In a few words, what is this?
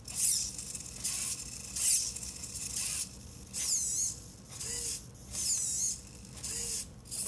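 servo motor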